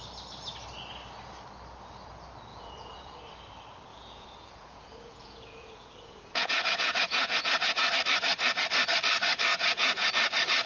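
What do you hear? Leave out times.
Hand saw cutting through a green wooden pole with quick, even back-and-forth strokes.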